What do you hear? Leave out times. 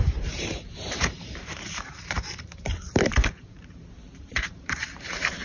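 Paper rustling and crinkling as glossy sticker-album pages are turned and stickers are shuffled by hand.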